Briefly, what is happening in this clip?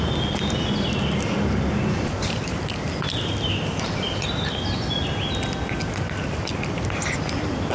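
A kitten chewing and crunching soft food from a plastic tub, with scattered small clicks.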